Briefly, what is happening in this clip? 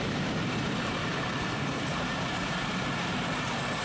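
A DLW WDM-2 diesel locomotive hauling an express passenger train, approaching with its engine running and growing louder.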